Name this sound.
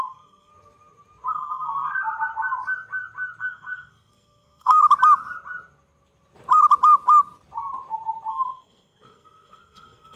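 zebra dove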